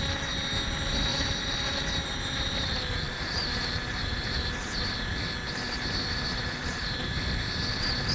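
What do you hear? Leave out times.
Electric motor and propeller of a HobbyKing Breeze RC plane heard from its onboard camera.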